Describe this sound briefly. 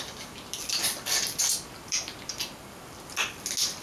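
Eating sounds close to the microphone.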